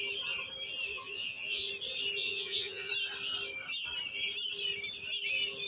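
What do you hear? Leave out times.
A crowded brood of Japanese quail chicks peeping nonstop, many short high-pitched chirps overlapping one another.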